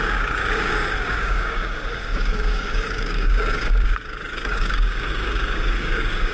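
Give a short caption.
Small go-kart engines running, heard from onboard a kart in a pack of karts.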